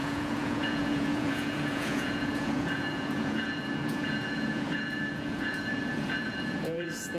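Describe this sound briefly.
Amtrak train at the station giving a steady low hum throughout.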